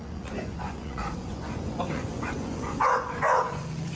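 A dog barks twice, two loud barks about half a second apart near the end.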